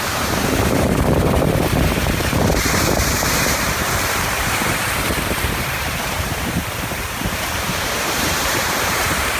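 Sea waves washing in, with wind buffeting the microphone in heavy gusts between about one and three and a half seconds in.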